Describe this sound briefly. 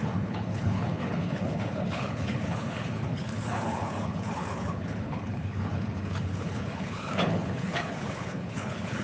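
Double-stack intermodal container cars of a freight train rolling past: a steady rumble of wheels on rail, with scattered short clanks.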